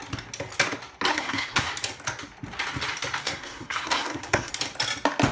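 Dillon XL650 reloading press being cycled by hand: a run of metallic clicks and clinks as brass cartridge cases are set onto the shell plate and the handle and plate move, with a few louder clunks.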